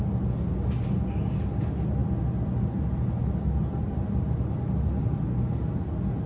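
A steady low hum throughout, with a few faint, sharp snips of grooming scissors cutting the dog's face hair.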